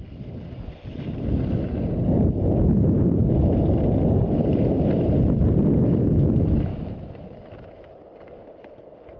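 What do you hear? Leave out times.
Wind buffeting a GoPro action camera's microphone during a fast downhill run on snow, with the hiss of sliding over the groomed slope.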